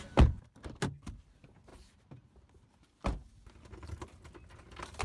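Car door pulled shut from inside with a heavy thump about half a second in, followed by a few lighter clicks and knocks; a second door thump comes a little past halfway.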